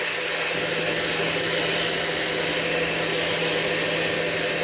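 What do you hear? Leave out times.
Handheld hair dryer running steadily, blowing air over a wet puppy's fur.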